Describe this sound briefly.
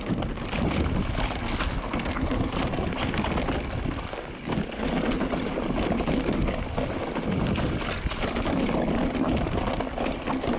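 YT mountain bike descending a rough dirt and rock trail: tyres crunching over stones and ruts, with a steady clatter of the bike rattling over the bumps. Wind buffets the camera's microphone throughout.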